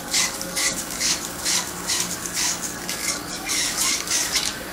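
Sandpaper rubbed back and forth over the freshly cut end of a copper pipe to clean up the cut: short scratching strokes, about two or three a second, stopping near the end.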